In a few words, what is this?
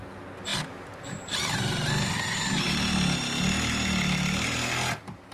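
drill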